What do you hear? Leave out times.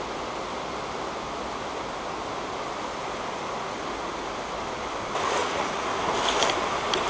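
Mountain stream rushing over gravel and rocks.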